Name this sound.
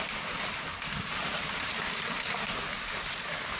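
vegetation rustling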